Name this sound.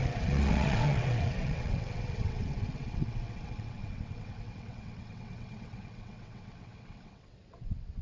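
scooter engine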